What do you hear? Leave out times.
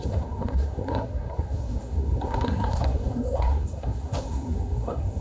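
Moving train carriage heard from inside: a steady low rumble of the running gear on the track, with the car body creaking and clicking now and then.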